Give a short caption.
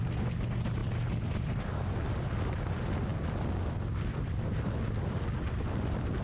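Motorcycle engine running at a steady cruising pace under heavy wind rush on the microphone.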